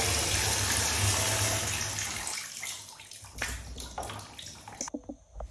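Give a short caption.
Handheld shower head spraying water into a partly filled bathtub, a steady rush that starts abruptly.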